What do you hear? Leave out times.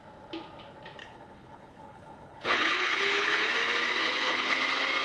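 A few light knocks.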